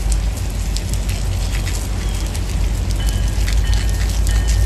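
Rain dripping and pattering in scattered small ticks over a steady low rumble from an approaching commuter train. About three seconds in, a faint high ringing of a few steady tones starts and comes and goes.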